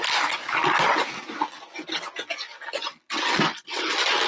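Latex modelling balloon squeaking and rubbing against itself in the hands as a small pink piece is twisted into shape, in irregular scratchy bursts with short pauses.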